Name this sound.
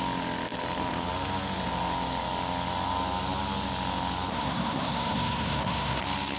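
string trimmer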